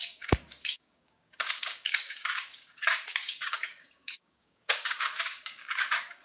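Knife cutting through pomegranate rind and fruit, in several bouts of crisp, crunchy crackling separated by short pauses. One low thump about half a second in.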